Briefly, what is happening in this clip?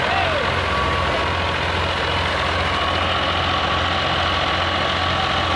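Fiat 480 tractor's three-cylinder diesel engine running steadily at working speed, powering a stationary crop thresher. The engine's fast low beat sits under a steady high hum from the threshing machine.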